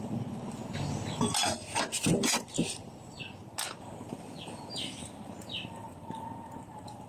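A metal pot lid being set onto a blackened cooking pot over a wood fire: a quick run of metal clinks and knocks about one and a half to two and a half seconds in, and one more knock a little later. After that there is only a low background with a few faint chirps.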